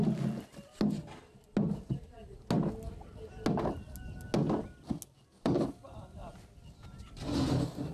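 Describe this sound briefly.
Machete chopping.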